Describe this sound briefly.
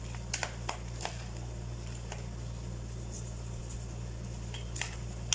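Metal spoon stirring chopped tomato, onion and chile in a bowl to mix in the salt, with scattered light clicks as it knocks against the bowl, over a steady low hum.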